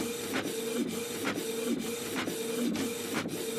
Sound effects > Objects / House appliances
Printing an 8 page Homework assignment on the Canon TS3720 printer. In all, 8 pieces of paper were printed. To get this sound, my printer expert friend placed two small microphones inside the printer facing away from each other. Please do not attempt this yourself. I had a technician assist me in getting these recordings. Thank you.